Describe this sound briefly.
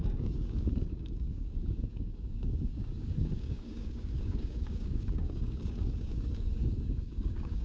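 Wind buffeting the microphone during a fast mountain-bike descent, a steady low rumble. It is mixed with tyre roar from the Schwalbe Nobby Nic tyres on a dirt trail and light clicks and rattles from the 2019 Fezzari Signal Peak bike.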